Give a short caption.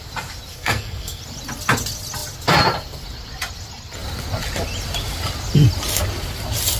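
Irregular knocks and taps from hand building work on a barn's timber roof frame.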